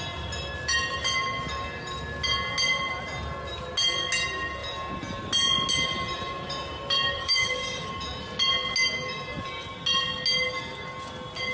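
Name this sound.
bell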